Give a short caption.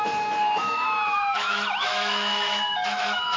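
Several fire-apparatus sirens sound at once.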